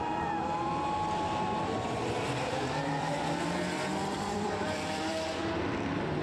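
Several supercar engines running and revving together as the cars drive on a race track, their pitches gliding up and down, with a short tyre squeal near the start.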